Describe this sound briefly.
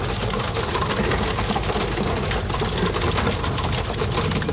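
Continuous hiss and spatter of water splashing on the sea surface alongside a tuna fishing boat, over the low, steady running of the boat's engine.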